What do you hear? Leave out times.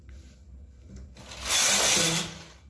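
Knitting machine carriage pushed back and forth across the needle bed, knitting rows.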